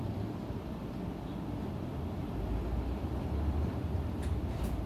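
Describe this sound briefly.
Isuzu KL-LV280N1 city bus under way, heard from inside the cabin: a steady diesel engine drone with road rumble.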